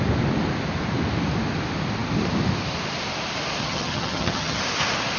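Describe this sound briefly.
Ocean surf and wind, a steady rushing noise.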